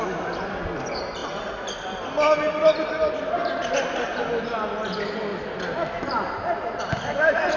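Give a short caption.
Live indoor basketball game: the ball bouncing on the court and sneakers squeaking, with players calling out and voices in the hall.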